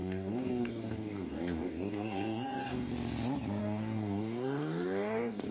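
Sport motorcycle engine revving up and down repeatedly during stunt riding, with a long rising rev near the end that cuts off sharply.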